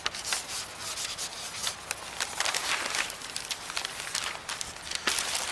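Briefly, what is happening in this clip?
A drawing tool scratching and rubbing across paper in irregular strokes of varying length, a few of them louder and longer.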